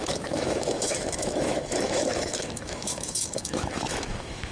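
Irregular light clicking and rattling, like small metal parts or tools being handled and knocked together, dying away near the end.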